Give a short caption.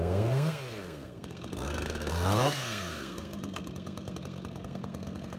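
Husqvarna 562 XP two-stroke chainsaw idling with about five short revs that rise and fall.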